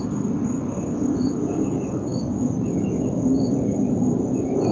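Crickets chirping: short high chirps about once a second over a steady high-pitched trill, with a low background rumble of outdoor noise.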